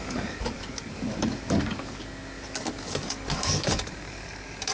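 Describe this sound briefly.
Handling noise from a metal cassette-amplifier chassis being tipped onto its side and turned over.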